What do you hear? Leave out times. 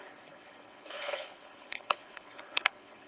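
Wooden spoon working in an electric skillet of gravy: a handful of sharp clicks and knocks of the spoon against the metal pan.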